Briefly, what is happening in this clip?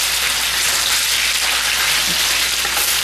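Chicken pieces sizzling in hot oil in a stainless steel wok, a steady hiss as they are stir-fried.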